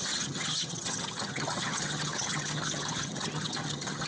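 A German shepherd digging in a wet, muddy hole, its paws and snout making irregular wet scraping and splashing in the mud.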